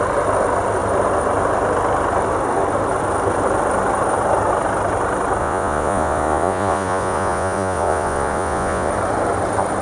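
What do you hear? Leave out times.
An engine running steadily and loudly, with a thin high whine above it that holds the same pitch.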